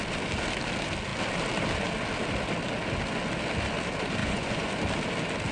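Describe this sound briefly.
A car driving in rain on a wet road, heard from inside the cabin: a steady hiss of rain and tyre spray.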